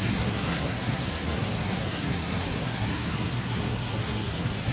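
Steady wind noise on the microphone: a flickering low rumble under an even hiss, with no animal calls.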